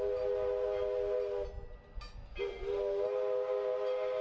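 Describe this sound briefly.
Steam whistle of Virginia & Truckee No. 25, a 4-4-0 steam locomotive, blowing the grade-crossing signal: two long blasts, a short one and a final long one. Before and after the whistle comes the rumble and rhythmic clatter of the train rolling over the crossing.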